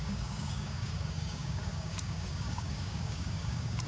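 Steady low outdoor rumble, with one brief high chirp about two seconds in.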